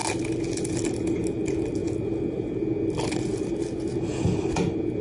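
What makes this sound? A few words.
plastic wrap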